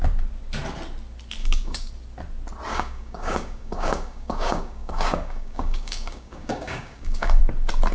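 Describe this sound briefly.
Clear plastic shrink-wrap being torn and peeled off a box of baseball cards.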